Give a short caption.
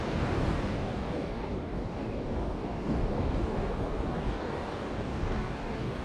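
Ocean surf breaking and washing up a sandy beach, swelling and easing with each wave, with wind buffeting the microphone.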